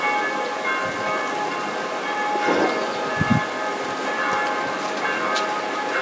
Soundscapes > Urban
Distant church bells
Stereo recording of far away church bells in city
Bells, Church, Day